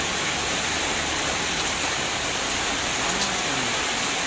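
Heavy rain falling as a steady, even hiss, with a few faint drop ticks.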